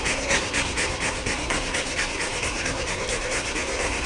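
Sandpaper on a hand block wet-sanding the clear coat over a fiberglass bass boat's gel coat in quick, even back-and-forth strokes, about four or five a second. The extra clear coat's high spots are being sanded down level with the surrounding finish.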